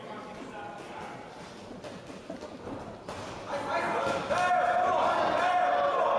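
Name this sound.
shouting crowd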